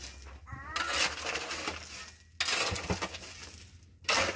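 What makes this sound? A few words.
shovel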